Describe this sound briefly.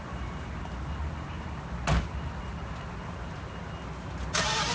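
Car sounds: over a low engine hum.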